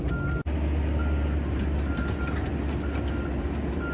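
Cat 307C mini excavator's diesel engine running steadily from inside the cab while a reversing alarm beeps about once a second, as the machine pushes soil back into a tile trench with its blade.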